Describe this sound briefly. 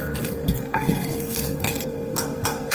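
Metal spoon stirring ground meat and chopped onion in a glass Pyrex measuring jug, with scattered sharp clinks of the spoon against the glass.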